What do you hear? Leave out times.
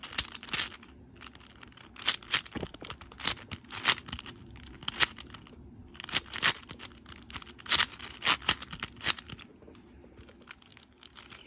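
Plastic layers of a QiYi X-Man Shadow V1 M magnetic 6x6 speedcube, lubricated with silk, clacking as they are turned in quick runs of clicks with short pauses between runs.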